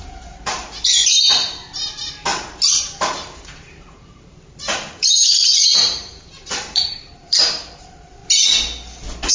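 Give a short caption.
Lovebirds calling.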